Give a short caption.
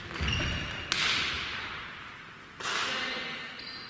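Badminton doubles rally.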